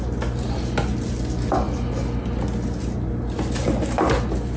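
Juicer lid being worked onto the juicer body: a faint click about two seconds in, then a few sharp clicks and knocks near the end as it is fitted into place.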